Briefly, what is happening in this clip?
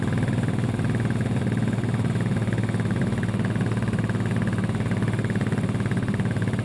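Royal Enfield Classic 500 EFI's single-cylinder engine running at a steady cruise, its exhaust thump picked up from just above the exhaust pipe. The engine note and level hold even throughout, with no revving or gear change.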